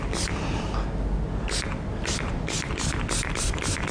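Styling product being applied to long hair: a series of short, crisp crackles, a few at first, then after a pause of about a second a quicker, irregular run of them.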